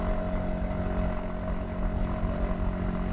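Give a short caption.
Yamaha XSR155's 155 cc single-cylinder engine running steadily under way, with wind noise on the helmet-mounted microphone.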